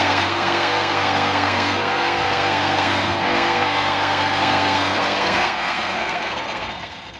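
Concrete block-making machine's vibrator motor running with a loud, steady hum and rattle, then switched off about six seconds in and winding down.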